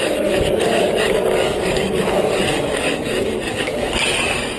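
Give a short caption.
Continuous rubbing and rumbling noise on the microphone of a camera mounted on a unicycle under the rider, with the rider's leg and clothing brushing against it as they ride.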